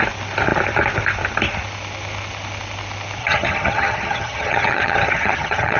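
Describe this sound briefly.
A hand rummaging through a fabric makeup bag, makeup items clicking and rattling against each other. The rummaging comes in two spells.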